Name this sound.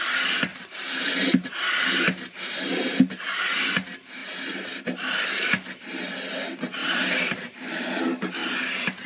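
air pump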